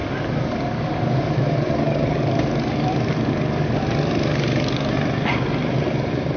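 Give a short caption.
Go-kart engines running as several karts drive around the track, a steady engine drone throughout.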